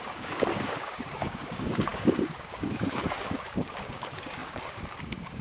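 Small waves lapping and splashing at the water's edge, irregular and uneven, with wind on the microphone.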